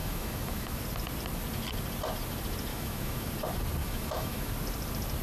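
About nine scattered sharp clicks and taps at irregular intervals, the loudest around two seconds in, over a faint steady hiss.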